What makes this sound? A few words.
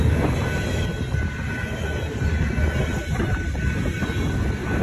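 freight train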